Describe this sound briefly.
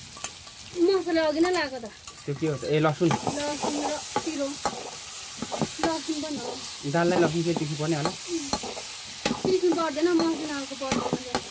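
Food sizzling as it fries in a pan while a spoon or spatula stirs it, with frequent knocks and scrapes against the pan.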